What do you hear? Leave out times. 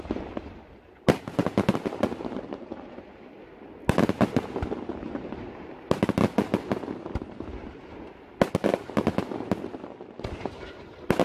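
Daytime aerial fireworks.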